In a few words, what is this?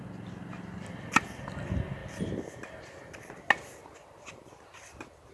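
tennis ball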